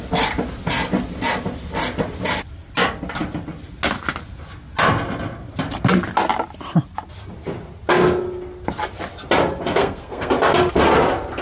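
A hand tool works the bolts of a Nissan 240SX's steel front fender, making a run of sharp clicks about three a second, then scattered louder metal clanks and knocks as the fender panel is worked loose. There is a short squeak about eight seconds in.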